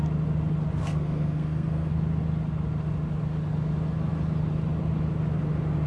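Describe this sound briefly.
Steady low hum of an idling vehicle engine.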